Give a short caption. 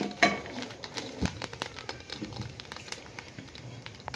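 Chopped green chillies and garlic cloves tipped into a steel kadhai over a wood fire and starting to roast, with irregular crackling and ticking. A few sharper metal clinks against the pan.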